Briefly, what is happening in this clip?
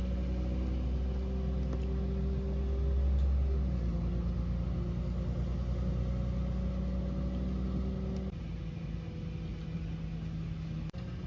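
Engine of a 4000 class diesel multiple unit running under power, heard from inside the carriage as a steady low drone with rumble.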